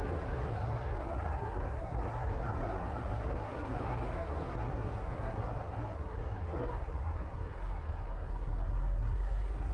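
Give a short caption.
Car driving along a road: steady tyre and road noise over a low engine rumble.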